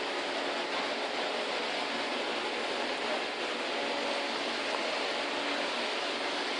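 Busy city street ambience: a steady, dense wash of traffic and crowd noise with no single event standing out.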